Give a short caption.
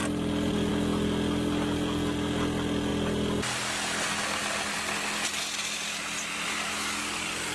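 A handheld corded power tool runs without a break as it works along a wooden window frame.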